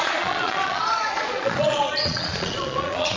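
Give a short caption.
Basketball game in a gym: a basketball dribbling and bouncing on the hardwood court amid many overlapping voices of players and spectators, echoing in the large hall.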